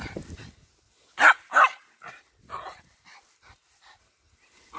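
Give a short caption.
Small curly-coated dog growling and barking in play, in many short irregular bursts.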